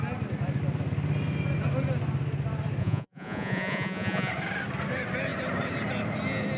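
A vehicle engine running steadily amid street noise, with voices talking in the background. The sound drops out briefly twice, once about three seconds in and once near the end.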